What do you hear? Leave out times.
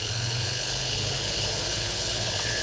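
Electric motor on a dynamo test bench spinning a Jawa/ČZ motorcycle dynamo, running with a whine over a steady low hum. The whine slides down in pitch.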